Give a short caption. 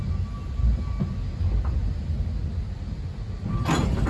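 Ikawa Line passenger train running, heard from inside the carriage.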